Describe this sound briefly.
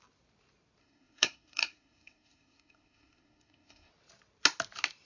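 Crop-a-Dile Corner Chomper punching half-inch rounded corners off a card.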